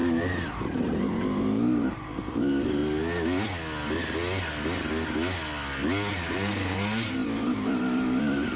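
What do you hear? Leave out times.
Dirt bike engine revving up and down over and over as the rider works the throttle along a trail.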